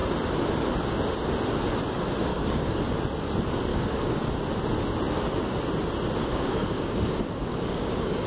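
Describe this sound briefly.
Large waterfall at high rainy-season flow, water pouring into a churning pool: a steady, unbroken rush.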